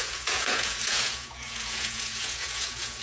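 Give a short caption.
Clear plastic crackling and clicking as it is handled.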